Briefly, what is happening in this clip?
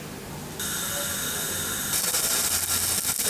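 A few sharp clicks.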